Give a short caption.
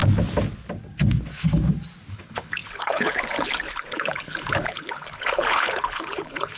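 Canoe paddling.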